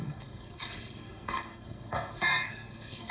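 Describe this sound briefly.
A metal spoon clinking and scraping against a stainless steel bowl of grated coconut as filling is scooped out.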